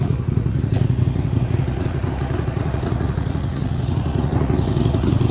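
Harley-Davidson Iron 883 Sportster's air-cooled V-twin idling steadily, left running to warm its fresh oil after an oil change.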